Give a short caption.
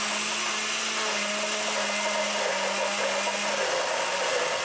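Countertop blender motor running continuously, chopping basil, garlic and olive oil for pesto while a spatula pushes the leaves down into the blades.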